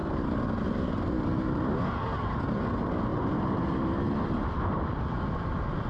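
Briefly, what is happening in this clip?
KTM 300 two-stroke dirt bike engine being ridden hard, its note rising and dropping again and again as the throttle is opened and closed.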